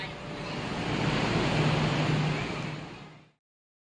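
Ambient noise of a busy station platform: an even rushing noise with a steady low hum that swells over the first two seconds, then fades out to silence about three and a half seconds in.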